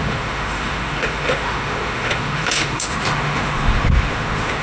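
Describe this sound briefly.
Scattered clicks and light knocks of pliers and hands working on a blender's plastic motor base.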